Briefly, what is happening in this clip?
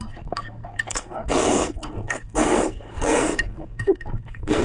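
Close-miked eating sounds: chewing.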